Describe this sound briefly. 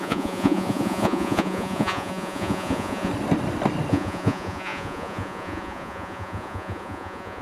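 Southern Class 313 electric multiple unit running slowly past, its wheels clicking and clattering over rail joints and pointwork. The sound builds as it approaches and fades as it draws away.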